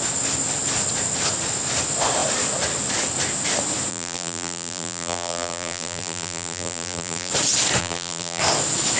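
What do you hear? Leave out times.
Kong rubber dog brush stroking through a short-haired dog's coat, a run of soft, scratchy brushing strokes. A steady high-pitched whine sits underneath.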